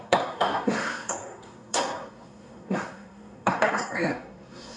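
Small glass shot glasses knocked down onto a countertop about six times, a sharp knock every second or so, as shot after shot of rum is downed.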